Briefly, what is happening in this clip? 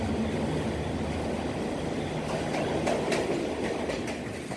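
Passenger train running through a tunnel, heard from an open coach window: a loud, dense rumble of wheels and running gear echoing off the tunnel walls.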